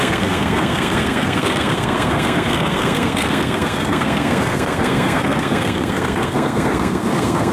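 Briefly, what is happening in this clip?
Steady rush of wind and road noise inside a moving non-air-conditioned ordinary bus, the bus running at speed along the highway.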